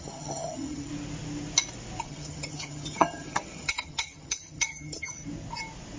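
Metal fork clinking and scraping against ceramic bowls as dry flour mixture is tipped and scraped out of one bowl into a larger one: a scatter of short sharp clinks, most of them between about one and a half and five seconds in.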